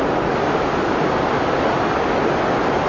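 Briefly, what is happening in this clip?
Fast-flowing river running with a steady, unbroken rush of water.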